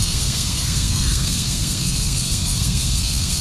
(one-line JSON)
{"title": "北投區豐年公園, Taipei City - Cicadas sound", "date": "2014-07-18 17:41:00", "description": "In the Park, Traffic Sound, Cicadas sound\nSony PCM D50+ Soundman OKM II", "latitude": "25.14", "longitude": "121.50", "altitude": "14", "timezone": "Asia/Taipei"}